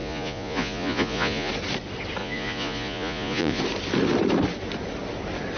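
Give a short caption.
A leather bag being handled and rummaged through: scattered knocks, clicks and rustles.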